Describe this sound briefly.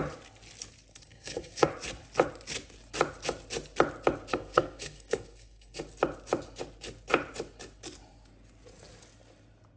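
Large kitchen knife shredding a head of green cabbage on a wooden cutting board.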